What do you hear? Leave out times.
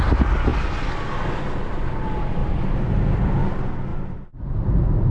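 An emergency vehicle's siren wailing.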